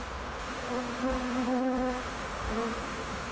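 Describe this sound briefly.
A swarm of honeybees buzzing steadily as they forage on flour put out as a pollen substitute.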